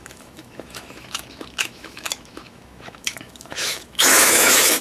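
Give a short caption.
Close-miked eating of spicy instant jjolmyeon noodles.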